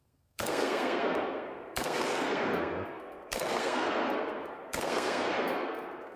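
Colt AR-15 A2 Sporter II semi-automatic rifle firing .223 rounds: five single shots about a second and a half apart, each followed by a long fading echo. The first shot comes a little under half a second in.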